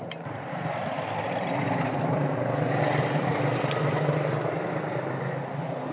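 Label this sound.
motorbike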